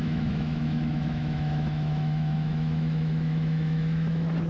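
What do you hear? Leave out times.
Kawasaki Ninja sportbike engine at speed on a track, heard from onboard.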